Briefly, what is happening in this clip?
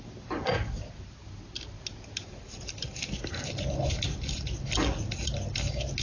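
Small screwdriver turning tiny screws into the base of a die-cast toy truck: faint, irregular ticking and clicking.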